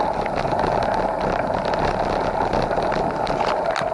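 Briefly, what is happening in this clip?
Bicycle rolling along a rough dirt and gravel road: a steady rush of tyres and air, broken by frequent sharp rattles and knocks as the bike jolts over the bumps.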